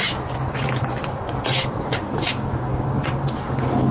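A metal skimming spoon and strainer clicking and scraping against a stainless steel pot several times as the scum is skimmed off boiling meat broth, over a low steady hum.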